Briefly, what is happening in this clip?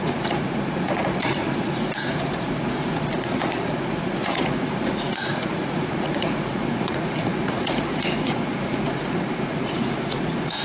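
Irregular plastic clicks, taps and short scrapes as ink cartridges are pushed and seated into the cartridge carriage of an HP OfficeJet 6000 inkjet printer, over a steady low hum.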